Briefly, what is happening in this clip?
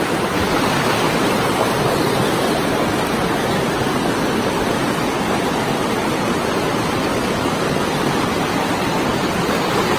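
Shallow, fast alpine river rushing over cobbles and boulders, a steady, unbroken rush of water heard close to the surface.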